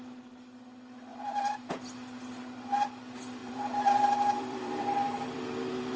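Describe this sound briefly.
Metal lathe running with a steady hum while a tool turns a steel workpiece.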